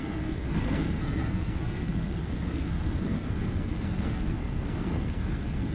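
Steady low rumble of an NJ Transit Multilevel passenger car running at speed, its wheels on the rails, heard from inside the car.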